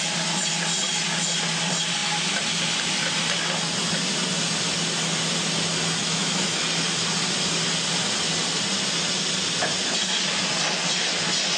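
Rotary 3-in-1 PET bottle filling machine running, a steady hiss over a low hum.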